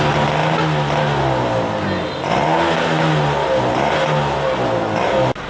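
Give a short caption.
Motorcycle engines and people's voices in a street, their pitch rising and falling.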